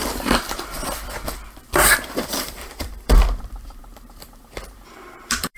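Cardboard box and crumpled kraft packing paper being handled: rustling and scraping, with two sharp thumps against the box about two and three seconds in, and a couple of light knocks near the end.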